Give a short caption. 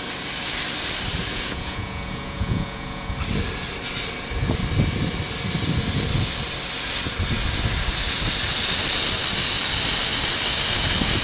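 Angle grinder with a cutoff wheel cutting through the steel shell of a scroll compressor, a loud steady hissing grind.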